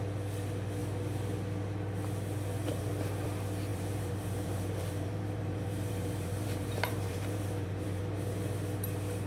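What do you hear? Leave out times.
Knife unboxing handling sounds.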